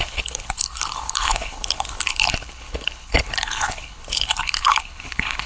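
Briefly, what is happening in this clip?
Wet chewing and mouth sounds right at a binaural microphone's ear.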